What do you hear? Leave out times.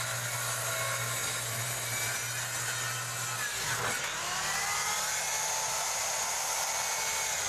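Handheld corded circular saw cutting through a large wooden sheet.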